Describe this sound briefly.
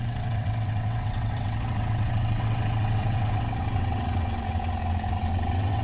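Jeep Wrangler engine revving up and down under load as it drives off a tilted side-slope where the trail edge gave way.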